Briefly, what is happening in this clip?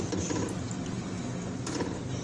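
Metal utensil knocking and scraping against a perforated steel rice strainer as a steamed whole chicken is turned over in it: scattered short clinks.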